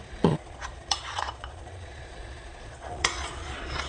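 A metal utensil stirring in a stainless steel saucepan on the stove, with a dull knock about half a second in and several sharp clinks of metal on the pot.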